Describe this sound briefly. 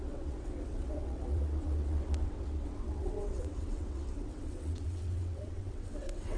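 A steady low background rumble, with faint irregular sounds above it that could be distant voices.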